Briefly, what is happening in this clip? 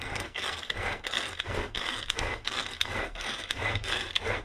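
A hand-pulled food chopper chopping apple pieces.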